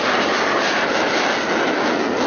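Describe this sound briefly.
F-4EJ Kai Phantom II's twin J79 turbojets at full power as the jet lifts off from a touch-and-go and climbs away.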